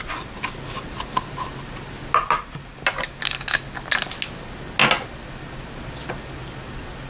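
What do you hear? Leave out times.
Hard plastic Play-Doh toy pieces handled and set down on a table: scattered light clicks and taps.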